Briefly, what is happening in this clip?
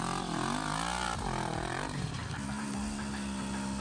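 Yamaha Raptor 350 quad's single-cylinder four-stroke engine revving hard under load on steep sandy climbs, its pitch rising and falling several times.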